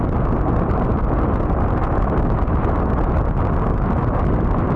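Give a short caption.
Wind buffeting the action camera's microphone on an inflatable sailing dinghy under way, mixed with water rushing and splashing past the hull.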